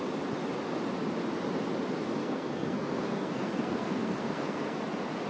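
Rough monsoon sea surf breaking onto a rocky shore: a steady, even rush of churning water, with no single crash standing out.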